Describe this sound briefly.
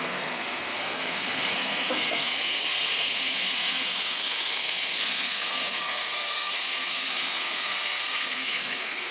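Frecciarossa electric high-speed train approaching and passing at speed.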